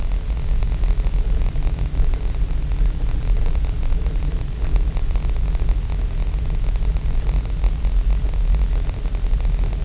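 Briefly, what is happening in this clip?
Steady low rumble of a car driving along, heard from inside the cabin: road and engine noise.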